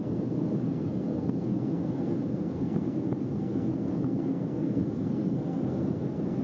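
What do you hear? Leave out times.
Steady engine and airflow noise inside the cabin of a Boeing 767-300ER during its climb after takeoff: an even, low-pitched rumble that does not change.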